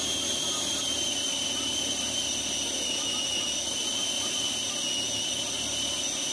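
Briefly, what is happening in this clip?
Electric food processor motor running steadily while it blends cooked potato, a high whine whose pitch sinks slowly as it works.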